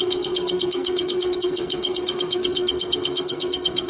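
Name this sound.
clicking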